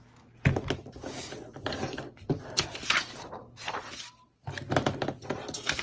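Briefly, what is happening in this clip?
Sheet of printer paper rustling and sliding on a cutting mat, with light clicks as pencils are set down; faint, uneven bursts of handling noise broken by short moments of dead silence.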